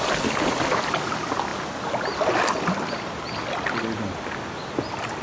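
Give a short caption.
Packraft paddling on calm river water: soft splashing and dripping from the paddle.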